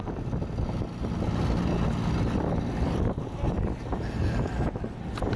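Wind buffeting the microphone over the rumble of road noise from a moving vehicle, loud and uneven, dipping briefly about four and a half seconds in.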